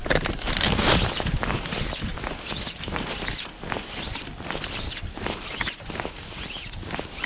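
Close scraping, rustling and clicking handling noise as an angler plays a hooked fish on a fly line. Over it comes a string of short high chirps that rise and fall, about one a second.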